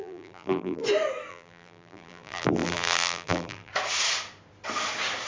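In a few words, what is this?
broom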